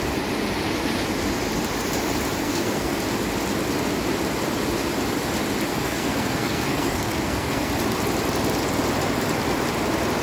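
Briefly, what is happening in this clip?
Heavy rain pouring steadily, with vehicles driving through deep floodwater on the road and throwing up spray.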